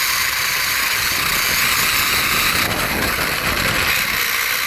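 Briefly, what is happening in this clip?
Traxxas E-Revo VXL electric RC truck driving over grass, heard from a camera mounted on the truck: its brushless motor and drivetrain whine, rising and falling with the throttle, over a constant noisy hiss with many small knocks.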